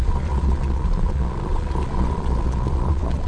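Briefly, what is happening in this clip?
Wind buffeting on an action camera's microphone while riding, a loud, steady low rumble.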